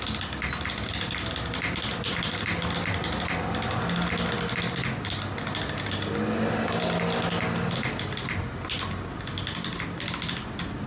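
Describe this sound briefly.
Steady, fast typing on a DC60 60% mechanical keyboard with lubed milky Gateron Yellow linear switches, a carbon fibre plate and GMK ABS keycaps.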